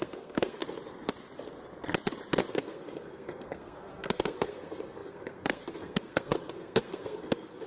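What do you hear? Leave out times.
Fireworks display.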